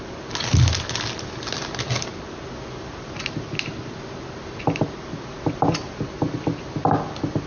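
Hands spreading shredded cooked chicken over lasagna noodles in a glass baking dish: a soft thump and rustle about half a second in, then scattered light clicks and taps.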